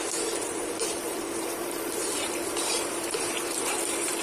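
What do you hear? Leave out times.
Beef and vegetable stir-fry simmering and sizzling quietly in a wok while wooden chopsticks stir it, with a few light clicks and scrapes of the chopsticks against the pan.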